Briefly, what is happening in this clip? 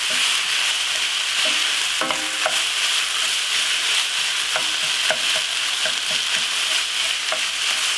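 Minced beef with onions sizzling steadily as it browns in a frying pan, stirred with a wooden spoon that knocks and scrapes against the pan at irregular moments.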